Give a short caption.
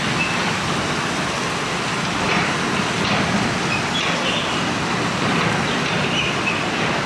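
Gentle breeze rustling tree foliage and fallen leaves, an even steady hiss, with a few faint short bird calls here and there.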